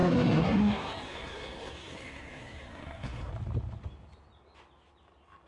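Palm sander with a shirt over its pad, used for buffing paste wax, switched off: its motor whine falls steadily in pitch as it spins down over about a second, then a hiss fades away.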